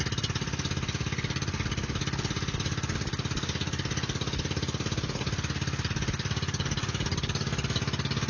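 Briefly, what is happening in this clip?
The engine of a small outrigger fishing boat running steadily under way, a loud, even engine note.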